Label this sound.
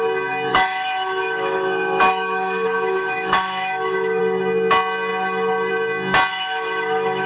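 church bell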